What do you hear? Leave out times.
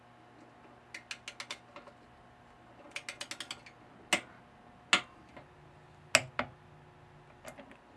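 Socket ratchet wrench clicking in two quick runs as bolts are tightened, with single sharp metal clicks and taps of tools on the parts between them.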